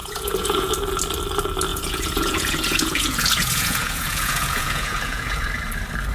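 Dirty, foamy water from a carpet washer's waste tank pouring in a steady stream into a ceramic sink, starting a moment in.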